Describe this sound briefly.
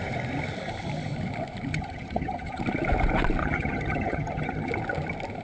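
Muffled underwater sound through a camera housing: a scuba diver's regulator breathing.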